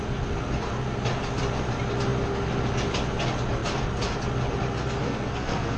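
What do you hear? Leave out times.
Kubota tractor's diesel engine running steadily under load while towing a finger-wheel hay rake, with irregular clicking and rattling from the rake and hitch.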